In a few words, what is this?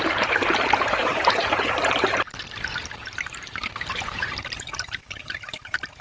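creek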